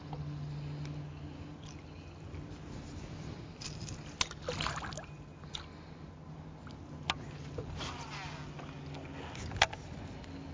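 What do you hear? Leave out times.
Electric trolling motor humming steadily under the boat.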